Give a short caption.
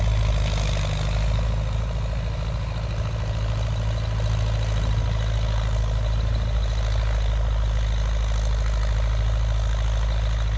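Diesel engine of an old Belarus MTZ tractor running steadily under load as it drives a rotary tiller through the soil.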